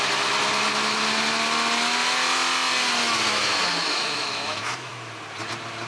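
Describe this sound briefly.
Modified International 1486 pulling tractor's diesel engine running hard under load while dragging a weight sled.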